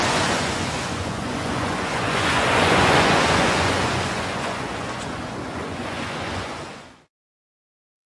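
Ocean surf rushing, swelling to a peak about two and a half seconds in and easing off, then cutting off abruptly to silence near the end.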